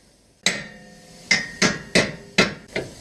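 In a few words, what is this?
hammer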